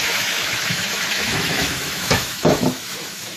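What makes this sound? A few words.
frying food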